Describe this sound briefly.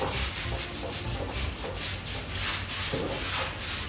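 Stiff deck brush scrubbing a wet floor in quick, repeated back-and-forth strokes.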